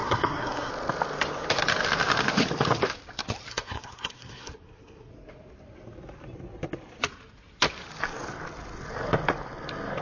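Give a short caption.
Skateboard wheels rolling on pavement.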